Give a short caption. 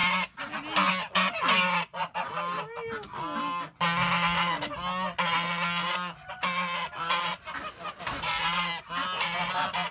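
A flock of white domestic geese honking nonstop, many loud calls overlapping.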